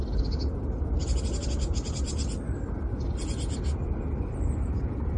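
Outdoor ambience with a steady low rumble, broken by two bursts of high, rapid scratchy chirring: one about a second in lasting just over a second, and a shorter one near three and a half seconds.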